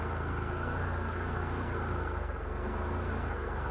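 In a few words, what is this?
ATV engine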